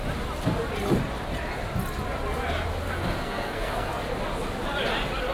台北魚類批發市場, Taipei City - Fish wholesale market
Walking in the Fish wholesale market, Traffic sound
Wanhua District, 萬大路533號, 6 May 2017